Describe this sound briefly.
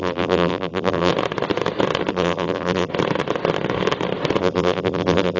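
Fireworks display: a dense, continuous barrage of crackling bangs and pops from many shells going off at once.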